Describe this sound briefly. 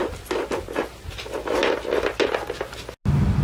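Small plastic toy figurines being handled, with scattered light clicks and knocks as they are set down and moved on a wooden tabletop.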